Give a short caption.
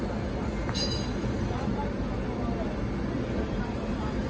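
Steady rumbling air rush of a forge blower feeding a bed of glowing coal while a carbon-steel knife heats in it. A couple of brief sharp clicks stand out.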